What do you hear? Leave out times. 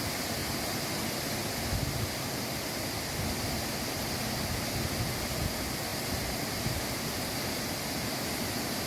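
Waterfall pouring down a rock face: a steady, unbroken rush of falling water, with a couple of brief low bumps.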